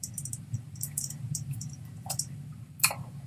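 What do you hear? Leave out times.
Irregular soft clicks and taps from a person signing, hands striking and brushing each other, over a steady low hum.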